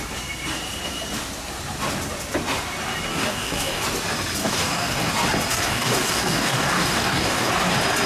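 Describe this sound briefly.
Passenger train rolling along the track, heard from aboard: a steady rumble with clicks from the rail joints and short, high wheel squeals.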